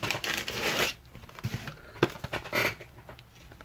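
Cardboard packaging being handled as a trading-card blaster box is pulled out of its shipping box: rustling and scraping in the first second, then a few light knocks and a short rustle, quieter toward the end.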